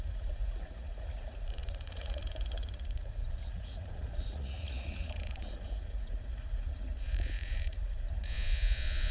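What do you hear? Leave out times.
Underwater sound among a pod of bottlenose dolphins.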